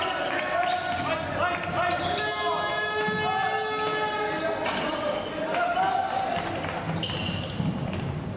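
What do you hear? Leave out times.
Live basketball game in a large, mostly empty indoor hall: the ball bounces on the hardwood floor while players and coaches shout and call out. The voices and bounces go on almost without a break.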